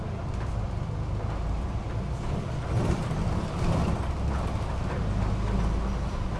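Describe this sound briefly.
City bus engine running and road noise, heard from inside the passenger cabin, the engine's pitch shifting as it drives.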